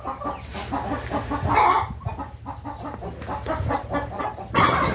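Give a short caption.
Chickens clucking, with several louder calls standing out.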